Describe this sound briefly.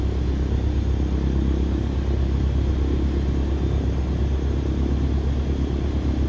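Car driving.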